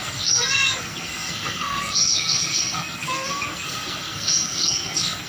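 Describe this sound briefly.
A kitten meowing now and then, with birds chirping and calling throughout.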